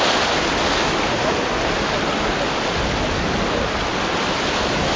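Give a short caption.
Waves and surf rushing and breaking in rough water, with wind on the microphone.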